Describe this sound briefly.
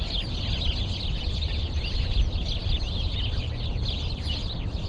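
A flock of small birds chirping and chattering continuously, many short, high, overlapping chirps with no pause, over a steady low background rumble.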